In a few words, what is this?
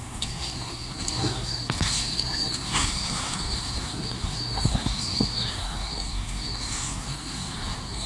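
chirping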